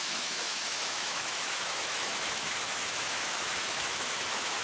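Pacific Ocean surf churning through a narrow rock chasm: a steady rush of white water.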